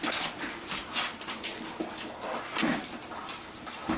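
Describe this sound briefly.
A small dog sniffing with a few short, sharp sneezes as it noses at live crabs.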